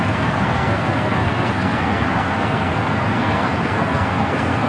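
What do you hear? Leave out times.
Diesel engines of heavy construction machinery (excavators and dump trucks) running steadily as an excavator loads gravel.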